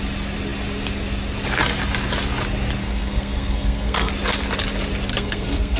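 Plastic bag of shredded mozzarella crinkling a few times as cheese is shaken and pinched out of it, over a steady low hum.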